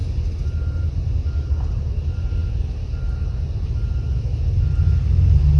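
Pickup truck engine running low and growing louder near the end. A faint short beep repeats about once a second.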